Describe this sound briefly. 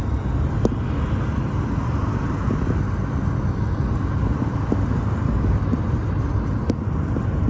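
Steady road noise inside a moving car's cabin at motorway speed: a deep, even rumble of tyres and engine, with a few faint clicks.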